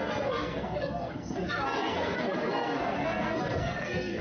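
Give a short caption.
Audience laughing and chattering, with several voices overlapping.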